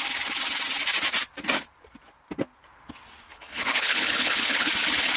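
A regular handsaw cutting through a soft insulating fire brick, a steady gritty rasping. It stops for about two seconds just before the middle, then resumes louder.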